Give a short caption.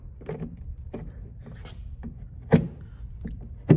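Hands fitting an LED illuminated door sill plate into the door-opening trim of a C8 Corvette. Scattered rubbing and light clicks.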